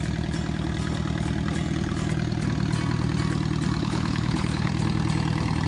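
Old farm tractor's engine running steadily at low speed, with an even, rapid firing beat, growing a little louder about halfway through as the tractor drives closer.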